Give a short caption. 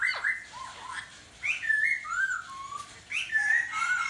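Cuban amazon parrot calling in bouts of squawks, short chirps and arching whistles that rise and fall in pitch, with brief pauses between.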